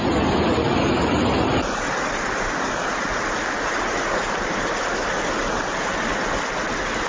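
Muddy floodwater rushing, a steady loud rush of water. About one and a half seconds in, the sound changes abruptly to a brighter, hissier rush of water running down a flooded street.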